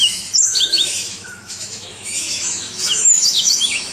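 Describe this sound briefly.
Yellow-fronted (Mozambique) canary singing a fast, continuous stream of high twittering chirps.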